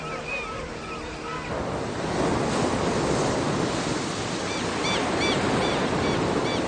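Surf breaking on a sandy beach with wind, a steady rushing wash of waves that starts about one and a half seconds in. Before it, repeated high arching calls from a king penguin colony sound over a low steady drone. Faint short, high bird calls come over the surf later on.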